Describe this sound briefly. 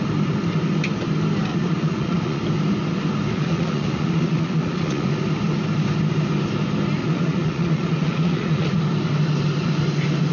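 Inside the cabin of a Boeing 777-200 taxiing after landing: a steady low hum from its Rolls-Royce Trent engines at idle.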